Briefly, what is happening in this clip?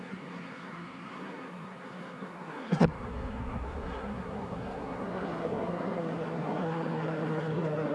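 A motor vehicle passes.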